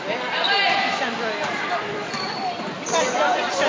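Basketball dribbling on a hardwood gym floor, with spectators' voices talking and calling out in the echoing gym.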